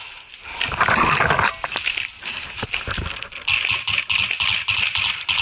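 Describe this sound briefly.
Close rustling and crackling of twigs, dry forest litter and spruce branches as a person crawls through undergrowth, with branches and clothing brushing against the head-mounted camera.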